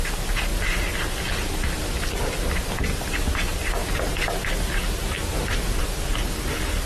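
Wooden stir stick mixing two-part paste epoxy (RocketPoxy) in a small paper cup: faint, irregular sticky clicks and scrapes as the paste is worked.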